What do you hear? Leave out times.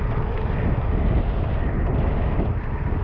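Wind rushing over the microphone of a camera riding along on a cyclocross bike mid-race, a steady noise with low rumble from the ride.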